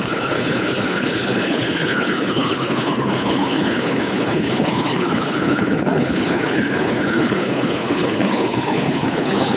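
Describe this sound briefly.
Bombardier R142 subway train passing close by with steady wheel-on-rail noise.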